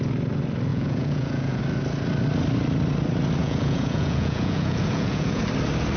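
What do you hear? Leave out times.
Several motorcycle engines running together in slow traffic.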